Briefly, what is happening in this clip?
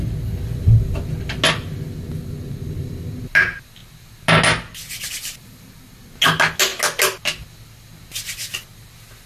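Water from a bathroom sink tap running in several separate stretches, with hands splashing and rubbing water over the face.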